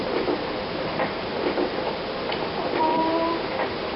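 A few faint, scattered clicks as hands lift and move yarn loops over the plastic pegs of a Knifty Knitter long loom, over a steady low hiss. A brief faint tone sounds about three seconds in.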